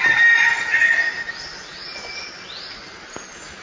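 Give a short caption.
Several wild birds calling: many short, high chirps that sweep downward, repeated in runs.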